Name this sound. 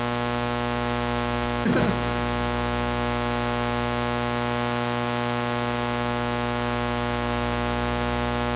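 electrical hum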